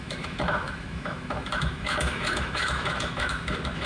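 Elma rotary switch of a ladder stepped attenuator being turned by hand, clicking through its detent positions in a quick, irregular run of small clicks.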